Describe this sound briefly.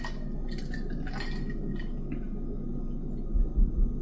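A drink-drop squeeze bottle's flip cap clicks open.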